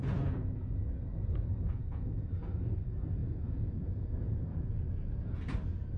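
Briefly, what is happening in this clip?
Vintage electric train running on the track, heard from the driver's cab.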